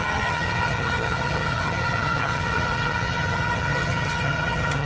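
Dense crowd noise: many voices mixed with several overlapping, steady high tones that start and stop at different pitches.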